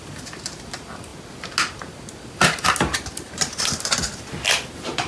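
Small plastic clicks and taps as the cap of a small green paint bottle is twisted and handled: a cluster of clicks a little before the middle, then two louder single clicks near the end.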